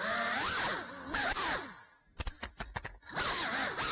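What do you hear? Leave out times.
FPV drone's brushless motors and propellers whining, the pitch swinging up and down with throttle.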